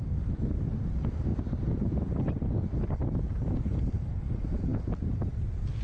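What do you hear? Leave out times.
Heavy wind buffeting the microphone of a downhill mountain bike ridden at speed, with irregular knocks and rattles from the bike over rough ground.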